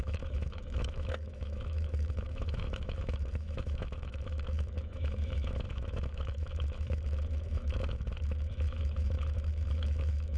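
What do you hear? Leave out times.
Steady low rumble of wind buffeting the microphone of a camera on a mountain bike's handlebar, with scattered clicks and rattles from the bike jolting over a bumpy dirt track.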